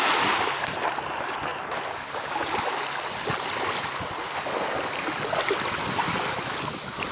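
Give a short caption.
Small waves lapping and water sloshing in shallow water, with wind buffeting the microphone; the noise swells and eases irregularly.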